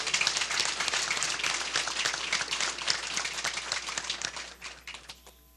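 Audience applauding, thinning out and dying away about five seconds in.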